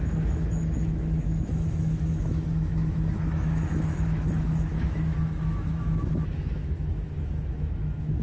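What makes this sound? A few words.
rumble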